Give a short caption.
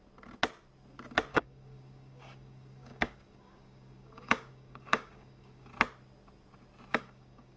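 Kitchen knife cutting garlic on a cutting board.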